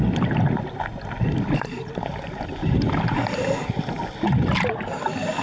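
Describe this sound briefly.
Scuba diver breathing underwater through a regulator.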